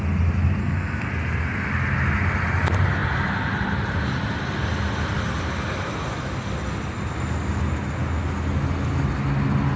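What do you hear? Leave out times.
Road traffic noise.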